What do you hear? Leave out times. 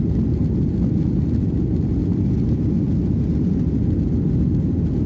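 Jet airliner engines at takeoff power, heard from inside the cabin over the wing as a loud, steady, deep rumble during the takeoff roll down the runway.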